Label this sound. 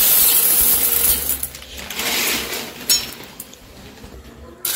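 pouring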